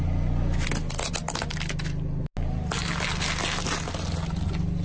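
A car tyre slowly rolling over small objects and crushing them with crackling and snapping, over the car engine's steady low hum. There are two bursts of crushing, split by a brief dropout midway: first a toy car in front of the tyre, then soft colourful crushable items.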